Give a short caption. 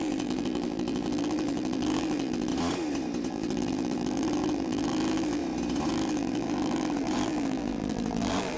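58 cc two-stroke petrol chainsaw running unloaded, not cutting, just after being started.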